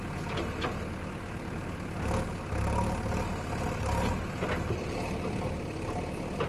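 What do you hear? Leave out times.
Heavy diesel engine running steadily, with short sharp knocks now and then.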